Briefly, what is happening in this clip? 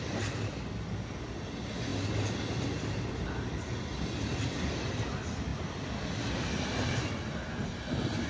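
Electric regional train pulling out and rolling past, its wheels clattering over the rail joints with scattered sharp clicks.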